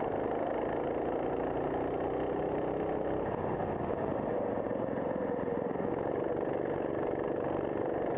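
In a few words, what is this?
kart engine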